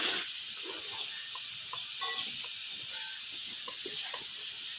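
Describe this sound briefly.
A steady high hiss, with faint scattered clicks and knocks.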